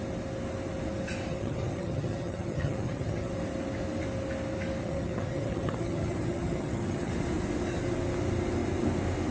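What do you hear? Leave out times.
Steady hum and hiss of running shop machinery.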